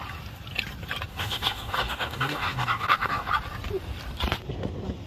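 A knife scraping against a metal plate: a fast run of short rasping strokes that builds about a second in and stops about three and a half seconds in.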